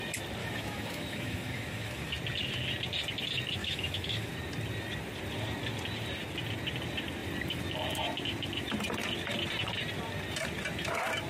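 Light splashing in shallow water and a few knocks and rustles against a plastic bucket, the loudest a short burst near the end.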